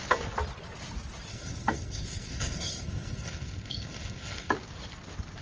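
Aluminium foil being handled and folded: crinkling and rustling with about five sharp crackles, over a low steady rumble of wind on the microphone.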